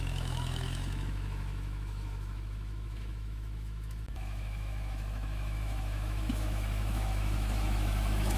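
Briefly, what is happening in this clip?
Kubota MU4501 tractor's four-cylinder diesel engine running steadily while pulling and driving a round baler. Its loudness swells and eases.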